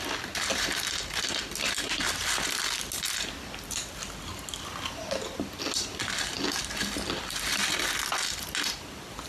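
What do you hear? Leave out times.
Lay's potato chips being bitten and chewed close to the microphone.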